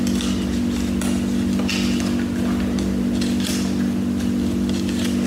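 A few faint clicks and rustles of small plastic Lego pieces and a paper instruction booklet being handled, over a steady low hum.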